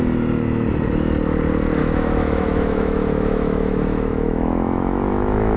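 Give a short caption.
Honda CRF250 Rally's single-cylinder engine running steadily under way through floodwater.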